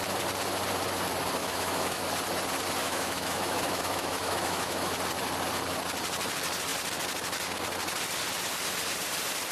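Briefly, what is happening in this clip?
Gyroplane in flight: a steady engine and propeller drone under heavy wind rush and buffeting on the microphone.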